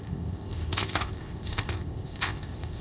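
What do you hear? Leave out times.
Chunks of gym chalk crushed and crumbled between bare fingers: irregular dry crunches and crackles with occasional sharp snaps, over a steady low hum.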